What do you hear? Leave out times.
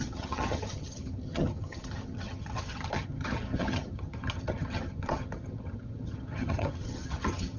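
Scattered light taps, clicks and rustles of small cardboard boxes and plastic packaging being handled, shuffled and set down, over a low steady hum.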